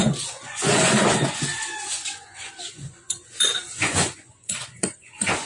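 A ceramic bowl set down on a wooden table with a knock, followed by a metal spoon clinking and scraping against the bowl in a string of short sharp strikes while eating.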